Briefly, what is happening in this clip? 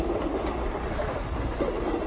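A passenger train sounding its horn.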